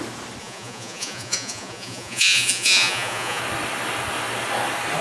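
Light ticks, then two sharp clicks a little under half a second apart, from wire and small parts being handled on a workbench while heat-shrink tubing is slid over soldered wire joints. A faint steady hiss follows the clicks.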